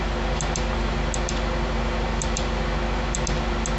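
Computer mouse clicking: about five pairs of quick clicks, spaced roughly a second apart, over a steady low hum.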